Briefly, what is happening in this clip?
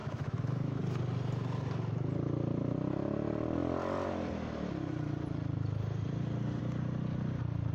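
Honda Forza 300 scooter's single-cylinder engine running through a damaged exhaust, with an uneven, pulsing note that the rider likens to a two-cylinder.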